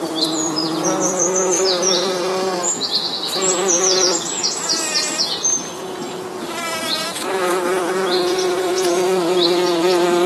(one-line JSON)
{"title": "Llanrug, Gwynedd, UK - Bumble Bees", "date": "2016-06-14 09:40:00", "description": "Bumble Bees feeding on a yellow flowered shrub, recorded on a Sony M10 with inbuilt mics.", "latitude": "53.14", "longitude": "-4.17", "altitude": "147", "timezone": "Europe/London"}